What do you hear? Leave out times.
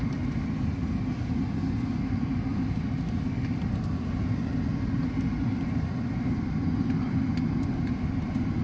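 Steady low rumble of a car's engine and road noise heard from inside the cabin as it drives slowly.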